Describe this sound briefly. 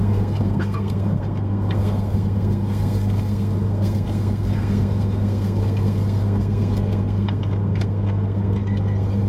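E3-series Yamagata Shinkansen train running, heard from inside the passenger car: a steady low hum and rumble of the running gear on the rails.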